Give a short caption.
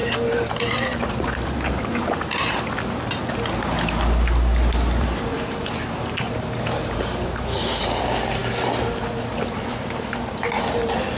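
People eating noodles: cutlery clicking against bowls.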